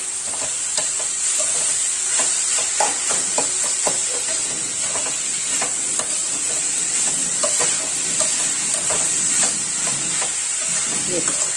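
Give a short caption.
Grated turnip, peas and tomatoes sizzling and frying in a metal kadhai, stirred with a metal spatula.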